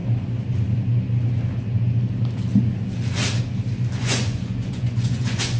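A steady low hum, with three brief papery rustles about three, four and five seconds in: Bible pages being turned to find a passage.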